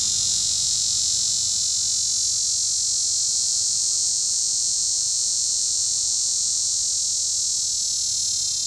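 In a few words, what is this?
cicada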